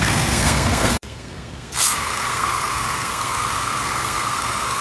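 Garden hose spraying water: a splashing wash of water at first, then, after a short break, a steady hissing spray that starts with a brief loud splash and stops just before the end.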